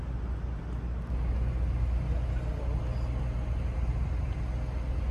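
Steady low rumble of road traffic or a moving vehicle, getting louder about a second in.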